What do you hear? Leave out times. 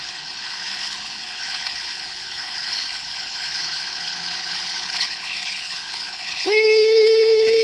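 Toy walking robot's small electric motor and gearbox running steadily as it moves, a whir with a steady hum. It runs smoothly on a newly fitted replacement inner gear that fits properly.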